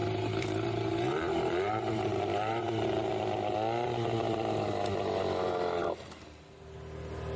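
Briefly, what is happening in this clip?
Small Mercury outboard motor running, its pitch rising and falling as the throttle is opened and closed.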